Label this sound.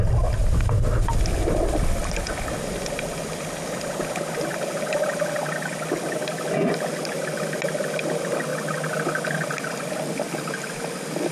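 underwater ambience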